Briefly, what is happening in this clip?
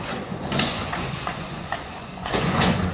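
Empty plastic bottles strapped to the back of an electric mobility scooter knocking and rattling against each other irregularly as the scooter swerves.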